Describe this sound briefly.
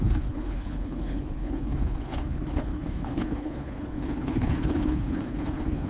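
Ride noise picked up by a GoPro on a moving bicycle: wind rumbling over the microphone and tyre and road noise under a steady hum, with small rattles.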